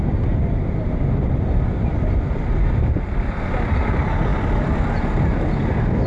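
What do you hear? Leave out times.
Wind rumbling on a bike-mounted action camera's microphone over city street traffic noise.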